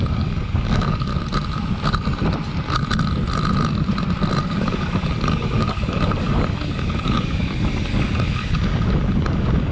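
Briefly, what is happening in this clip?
Steady wind rumble buffeting an outdoor microphone.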